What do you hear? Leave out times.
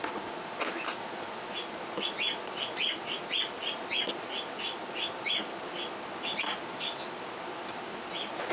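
Pet birds chirping.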